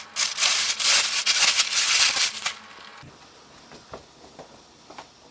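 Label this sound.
rustling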